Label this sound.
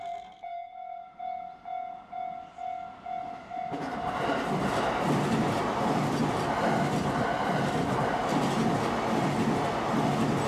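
level crossing, train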